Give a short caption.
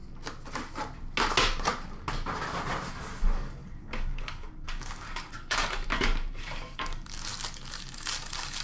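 Hands tearing open the packaging of an Upper Deck Premier hockey card box and crinkling its wrapping, in irregular rustles and crackles with a few sharper tears.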